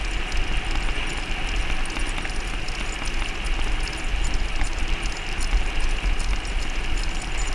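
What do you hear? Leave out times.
Wind and road rumble on a handlebar-mounted microphone as a rig is pulled along a paved trail by two running huskies, with a steady clatter of the rolling rig and the dogs' paws on the asphalt.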